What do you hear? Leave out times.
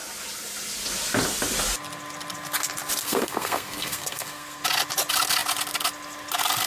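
Hand hammer nailing baseboard molding to the wall.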